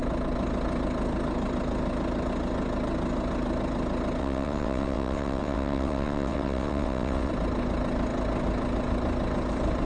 berlin: friedelstraße - the city, the country & me: windy night
windy night, small flags of a nearby toyshop fluttering in the wind, someone warming up the motor of his car, taxis, passers by
the city, the country & me: february 1, 2013